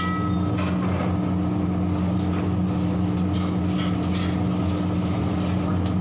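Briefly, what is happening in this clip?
A steady low mechanical hum carries on under a long metal ladle stirring, scraping and knocking against a large steel kadhai of onions and masala frying in oil.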